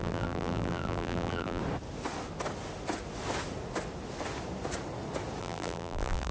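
Outdoor ambience of an open grassy field: a steady wind-like rush with a small bird chirping about twice a second. About one and a half seconds in, this cuts to quieter ambience with scattered soft clicks and rustles.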